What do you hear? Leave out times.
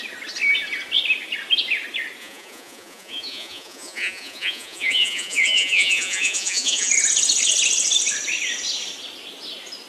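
Birds chirping and singing in many overlapping calls.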